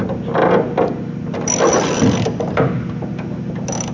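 Socket ratchet clicking in three or four short bursts as it works loose the nut on the bolt through the wing-incidence cam of a Cessna 150.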